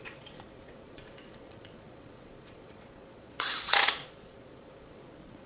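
A few faint clicks, then a brief two-part scrape about three and a half seconds in as a screwdriver turns a screw into a laptop hard drive's metal caddy.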